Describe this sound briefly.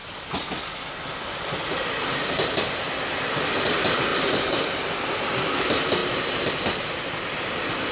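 JR Hokkaido 789 series 1000 electric express train rolling past, its wheels clacking over rail joints in quick pairs as each bogie crosses.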